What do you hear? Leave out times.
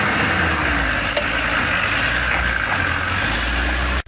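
Land Rover Discovery 4x4 crawling up a rough gravel track and coming close, its engine note rising and falling with the throttle.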